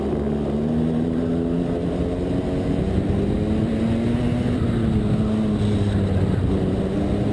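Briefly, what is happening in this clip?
Aixro XR50 single-rotor Wankel engine of a racing kart at race pace, heard from on board: its pitch climbs as it accelerates along the straights and drops sharply several times as the driver lifts and brakes for corners.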